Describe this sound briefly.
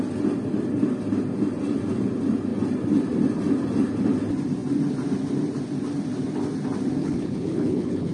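Peanut sorting machine running: its motor-driven shaking sieve tray rattles steadily as peanuts travel across the mesh.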